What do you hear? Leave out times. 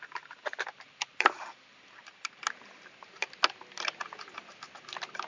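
Irregular light clicks and taps of small plastic and metal parts being handled and fitted as a Citroën DS instrument cluster is reassembled.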